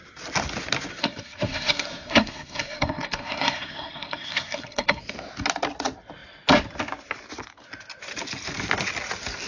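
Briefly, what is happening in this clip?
Rustling and handling of craft-kit pieces, with several sharp clicks or taps.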